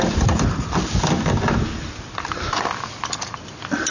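Scattered sharp clicks and taps of an ABS plastic wing strut fairing being pressed and handled on the metal strut, close together in the first second or so and thinning out to a few isolated clicks later.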